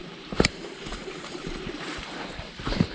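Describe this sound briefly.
A hiker's footsteps on a trail.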